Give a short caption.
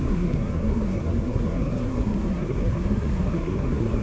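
Steady low rumble of a car driving slowly in traffic: engine and road noise picked up by a dashcam.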